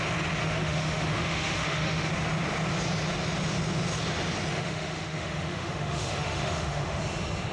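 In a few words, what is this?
airliner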